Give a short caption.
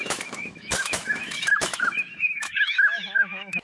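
Shotguns from several guns firing at a passing flock of ducks.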